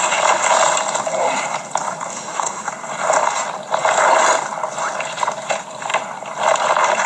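Rustling and light clicking and knocking as a mesh keep net is handled in long grass, with gusts of wind on the microphone swelling and fading. It is heard as played back through a mobile phone's small speaker, thin and without bass.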